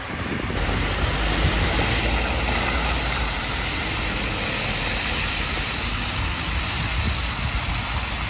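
Street traffic on a snow-covered road: a steady hiss of passing vehicles over a low rumble, with wind buffeting the microphone.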